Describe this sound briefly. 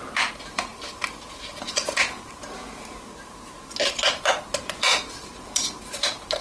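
Batteries being pushed into the plastic battery compartment of a small wireless weather sensor: scattered light clicks and taps of metal and plastic.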